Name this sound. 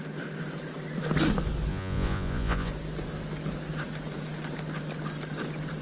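ambience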